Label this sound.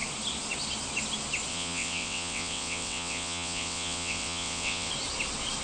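chirping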